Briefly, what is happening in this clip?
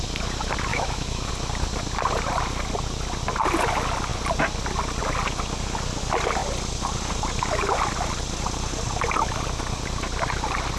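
Kayak paddle strokes in calm lake water.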